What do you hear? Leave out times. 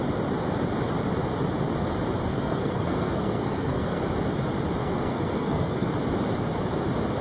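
Fukube-Ootaki, an 86 m straight-drop waterfall at full flow, roaring as a heavy, steady rush of falling water.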